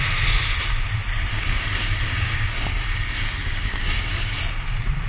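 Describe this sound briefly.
Snowboard riding fast down a groomed slope: wind buffeting the pole-mounted camera's microphone as a low rumble, with the hiss and scrape of the board on snow swelling in several bursts.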